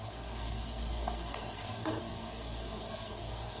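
Dried dill weed shaken from a spice jar onto fish, a few faint light ticks around the middle, over a steady low hum.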